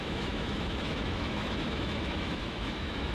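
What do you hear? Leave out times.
Container freight wagons rolling past at close range: a steady, loud rumble of steel wheels on rail, with clickety-clack as the wheels cross the rail joints.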